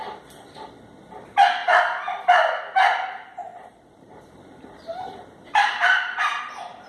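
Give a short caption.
A dog barking in runs of quick barks.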